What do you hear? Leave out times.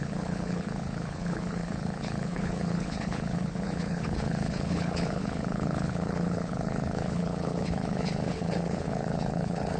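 Tabby kitten purring steadily, heard close up against its fur, with a few soft rustles.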